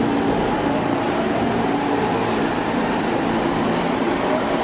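New York City subway train running, a steady, even noise with a low hum throughout.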